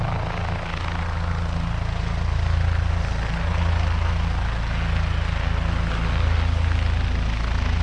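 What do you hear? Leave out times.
Helicopter running with a steady low rotor throb.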